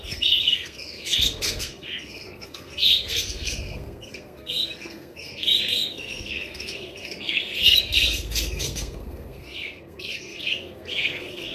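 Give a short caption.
Several budgerigars chattering, with a continuous stream of short chirps, warbles and squawks.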